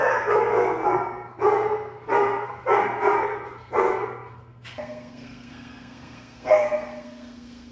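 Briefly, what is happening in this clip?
Dogs barking: a quick run of about six barks.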